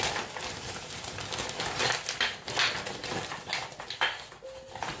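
Woven plastic shopping bag rustling and crackling as hands rummage in it, with several sharp clicks.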